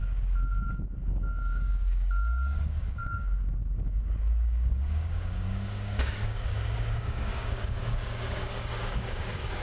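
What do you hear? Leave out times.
John Deere wheel loader's diesel engine running under load, its pitch rising and falling as it works.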